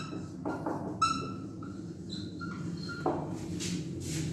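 Dry-erase marker squeaking on a whiteboard as a word is written: a string of short, high squeaks, followed by softer scratching strokes.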